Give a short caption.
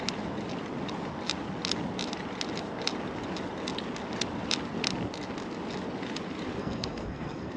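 Carrera Hellcat mountain bike being ridden.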